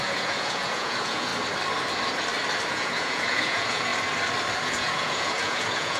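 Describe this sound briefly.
Model trains running on a layout: the steady whine of small locomotive motors with the rumble of wheels on the track.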